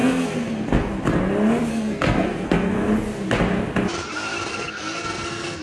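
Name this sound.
car engine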